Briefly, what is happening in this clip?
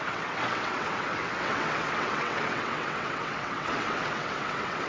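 Heavy tropical downpour: dense, steady rain hitting the yard, with runoff pouring off the roof edges and splashing down.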